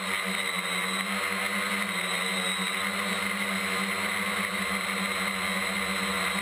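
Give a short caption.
Quadcopter's electric motors and propellers whining steadily while it hovers, heard from a camera on the drone itself, right beside the motors. The pitch holds even throughout.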